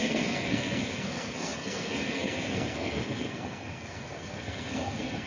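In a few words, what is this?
train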